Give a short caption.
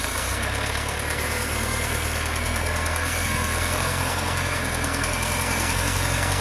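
Caterpillar 930 wheel loader's diesel engine running steadily as the machine drives and lifts its loaded bucket.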